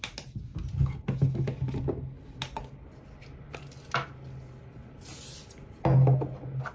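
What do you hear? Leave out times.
Tabletop sounds of making iced tea: a string of clinks and knocks from a tall glass of ice cubes and a ceramic mug, with the rustle of a tea-bag sachet and liquid sounds. Two longer noisy stretches stand out.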